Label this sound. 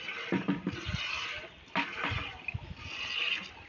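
milking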